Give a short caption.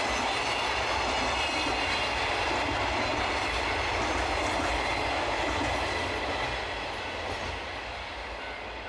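A long container freight train rolling past close by behind a DD51 diesel locomotive.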